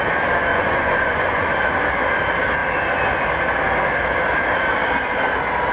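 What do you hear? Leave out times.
High-speed express passenger train passing at speed.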